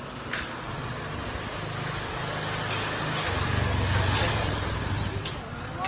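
A motor vehicle's engine passing along the street, its low hum building to its loudest about four seconds in and then easing off.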